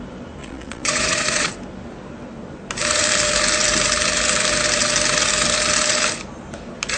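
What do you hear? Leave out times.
Remote-control toy beetle's small electric motor and gears whirring as it crawls, starting and stopping with each press of the remote's buttons: a few short blips first.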